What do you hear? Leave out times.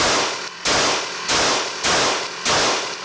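Glock 21 pistol firing .45 ACP Hornady Critical Duty 220-grain +P rounds in an indoor range.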